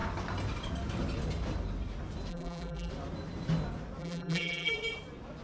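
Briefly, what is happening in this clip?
Street traffic with a steady low engine rumble and voices in the background.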